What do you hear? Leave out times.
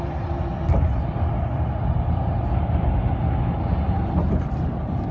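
Road and engine noise inside a moving car's cabin at highway speed, a steady low rumble.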